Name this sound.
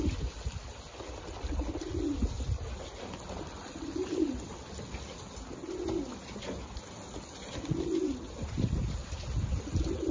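pigeon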